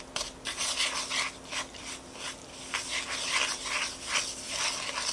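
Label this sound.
wooden spoon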